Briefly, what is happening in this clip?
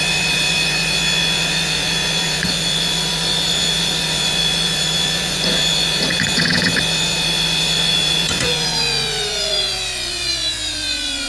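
Hitachi DK32CJ-36MC 10,000 rpm SCSI hard drive spinning with a steady whine, its worn bearings audible, and chattering in bursts of head seeks.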